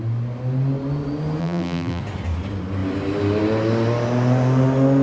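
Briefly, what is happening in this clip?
A motor vehicle's engine accelerating nearby, rising in pitch through a gear.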